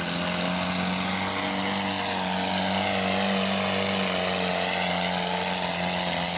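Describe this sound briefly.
Minneapolis-Moline U tractor's engine running hard under full load while pulling a weight-transfer sled, a loud continuous drone.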